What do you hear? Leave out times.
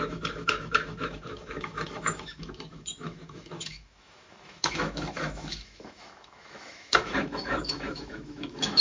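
Small ink brayer rolling back and forth over a carved wooden relief block, giving a sticky, crackling rub from the tacky ink. The rolling stops briefly a few times.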